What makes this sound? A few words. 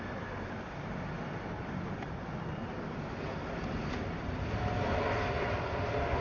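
jet airliner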